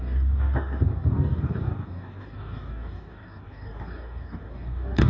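A single loud, sharp explosion about four and a half seconds in, ringing out briefly: a demolition charge set off to represent a minefield. Beneath it runs a low rumble, with faint thuds about half a second in.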